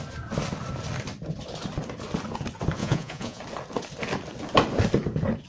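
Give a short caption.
Cardboard box being opened and pulled off a packed oil-strainer pot: rustling and scraping of cardboard flaps and packing.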